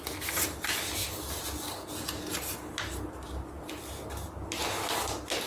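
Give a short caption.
Sheets of paper being handled and folded: soft rustling, sliding and creasing with scattered light taps on the table.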